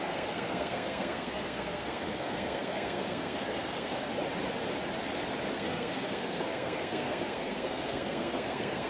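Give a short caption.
Shallow rocky river running steadily over stones and a small riffle, an even rushing of water.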